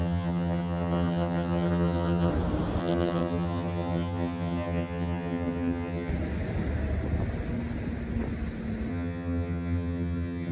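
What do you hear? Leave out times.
Diesel truck engines idling in a steady low rumble.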